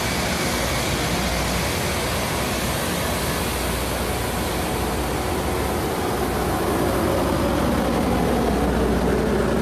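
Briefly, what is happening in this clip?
Loram RG-401 rail grinder at work: its rotating grinding stones against the rail, together with the train's engines, make a loud, steady grinding noise.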